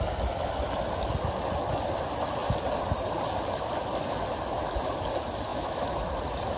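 Fast river current rushing steadily, a constant watery hiss.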